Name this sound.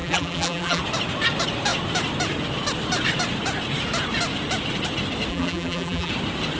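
bird chicks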